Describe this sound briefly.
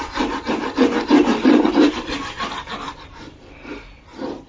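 Wallpaper seam roller rolled back and forth along a wallpaper joint, pressing the seam flat with repeated rubbing strokes.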